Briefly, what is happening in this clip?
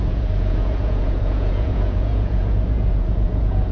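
Passenger ferry's engines running with a steady low drone over churning wake water, heard from the open stern deck.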